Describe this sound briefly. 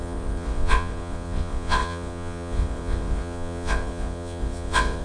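Wooden spoon knocking against the sides of a stainless steel pot while stirring a vegetable porridge: about seven sharp taps at uneven spacing, each with a brief metallic ring.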